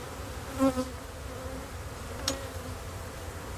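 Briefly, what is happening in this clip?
Steady buzzing of a European dark honey bee (Apis mellifera mellifera) colony over an opened hive. A few short sharp knocks break through now and then as the wooden frames are handled.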